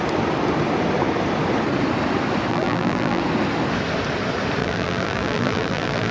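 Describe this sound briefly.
Fast-flowing river running over rocks and rapids: a steady rushing of water.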